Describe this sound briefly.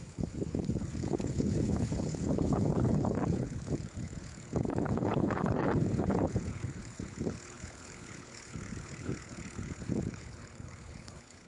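Wind gusting on the microphone during a bicycle ride along a concrete path, heard as an uneven rumble that comes and goes in surges.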